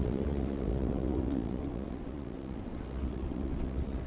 中華路四段567巷, Xiangshan Dist., Hsinchu City - near to the railroad tracks
wind, The train passes by, Next to the railroad tracks, The sound of the plane, Zoom H2n MS+XY
Xiangshan District, Hsinchu City, Taiwan, 30 August